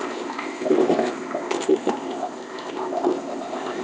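Sea water lapping and splashing around a small boat, with a few light knocks.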